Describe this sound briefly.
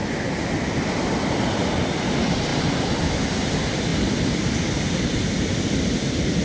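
Black Sea storm surf: waves breaking and washing up a sandy beach, a steady rushing noise with no let-up.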